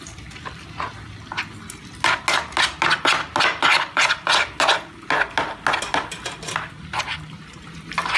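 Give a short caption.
Metal spoon knocking against a plastic bowl as it stirs flour batter over banana pieces.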